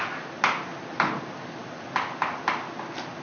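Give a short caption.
Chalk writing on a chalkboard: a string of irregular sharp taps and short scrapes as the chalk strikes and drags across the board to form letters.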